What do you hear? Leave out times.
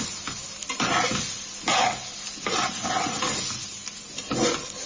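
Metal spoon stirring and scraping rice and vegetables in an aluminium pressure cooker, with sharp irregular clicks as it knocks the pot, over a steady sizzle of frying in ghee. The washed rice is being fried until its water dries off.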